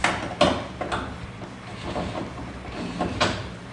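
Four short clicks and knocks of hardware and plastic being worked by hand at a Can-Am Maverick X3's seat mounts, as the seat is unfastened: two close together near the start, one about a second in, and a louder one near the end.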